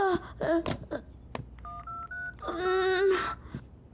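Phone keypad beeps as a number is dialled: three short tones, each a little higher than the last, about two seconds in. Shortly after comes a brief held pitched tone.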